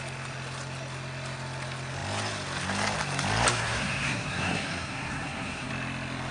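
Small petrol engine of a homemade mini bike running steadily, its revs dipping and rising a few times about midway before settling back to an even note.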